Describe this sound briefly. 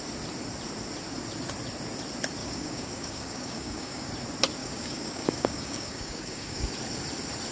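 Insects chirring.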